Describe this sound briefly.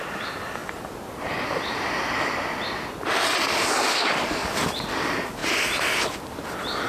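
Mouth blowing air into the one-way pressure valve of a Decathlon Helium inflatable camping pillow: several puffs of breath.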